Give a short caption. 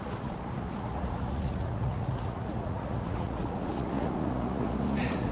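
Wind buffeting the microphone over water splashing around a kayak, with a low rumble that builds gradually.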